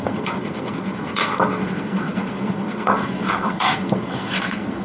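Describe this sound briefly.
Wax crayons scratching and rubbing on paper as two people colour, with scattered short clicks and taps.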